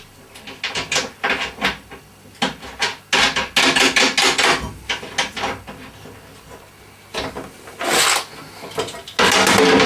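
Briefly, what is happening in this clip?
Clicks, knocks and scrapes of an 8mm bolt being fitted by hand from inside a wooden plinth cabinet to fasten a steel box-section frame on top, in short irregular bursts.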